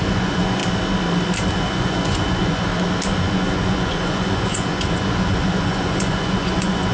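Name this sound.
plant stems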